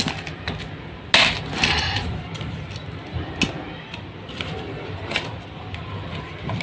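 Metal rings of a six-ring planner binder snapped open with one sharp click about one and a half seconds in, then a few lighter clicks and handling noise as a pink chain charm is hooked onto the rings.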